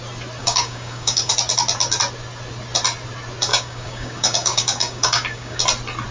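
Quick clicking at a computer, in short bursts of several clicks in a row, the longest run about a second, with single clicks between. A faint steady low hum lies under it.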